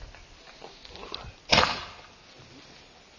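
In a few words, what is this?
firework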